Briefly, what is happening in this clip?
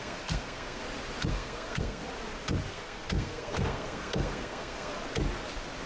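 A heavy knife chopping through a yellowtail's head and bones onto a wooden chopping block.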